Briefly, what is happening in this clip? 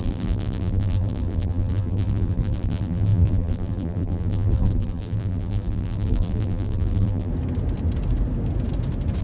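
Rain striking a car's windshield and roof, heard inside the moving car's cabin, over the steady rumble of engine and tyres on the highway.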